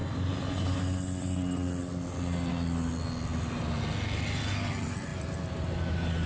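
Several classic two-stroke mopeds riding past one after another, their engines buzzing steadily at cruising speed.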